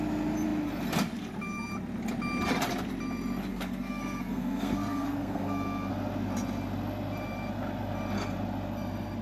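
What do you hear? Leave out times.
JCB 3CX backhoe loader's diesel engine working, its revs rising and dropping several times as it loads and drives.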